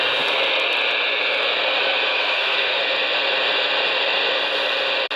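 Ranger RCI-2970N4 ten-meter radio receiving on 27.185 MHz, CB channel 19, its speaker giving out steady static hiss. The hiss cuts out for an instant about four and a half seconds in.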